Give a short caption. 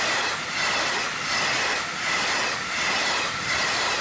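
Freight trains passing at speed.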